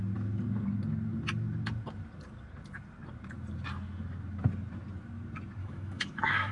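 Eating a frozen latte with a plastic spoon: scattered small clicks and scrapes of the spoon against the plastic cup, with chewing and mouth sounds over a low hum. A short, louder rustling scrape comes near the end.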